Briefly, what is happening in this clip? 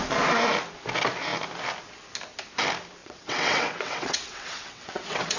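Irregular light clicks, taps and rattles of a mountain bike's handlebar and stem being handled and worked on with an Allen key.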